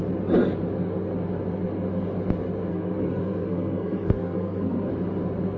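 Steady low electrical hum with hiss, the background noise of an old lecture-hall tape recording, with a brief voice about half a second in and a few faint clicks.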